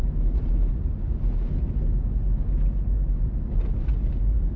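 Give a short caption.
Vehicle driving on a gravel road: a steady low rumble of tyres on gravel and engine, with a few brief clicks and knocks scattered through.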